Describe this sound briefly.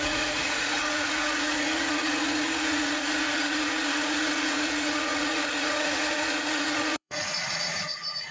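CNC router spindle running and cutting wood: a loud, steady machine noise.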